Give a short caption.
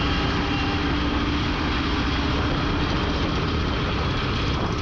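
Motorcycle riding along in traffic: a steady engine note with wind rushing over the microphone.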